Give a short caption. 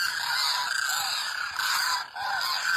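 A flock of demoiselle cranes calling, many overlapping calls without a break, as the flock circles low overhead toward live decoy cranes on the ground.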